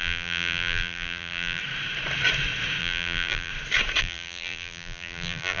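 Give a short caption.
Ski bike's skis scraping and hissing over choppy, chopped-up snow at speed, with wind rushing on the microphone.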